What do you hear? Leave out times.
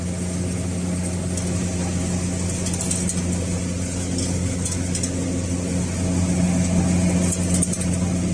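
25SC seed-cleaning machine running as it cleans seed, giving a steady machine hum.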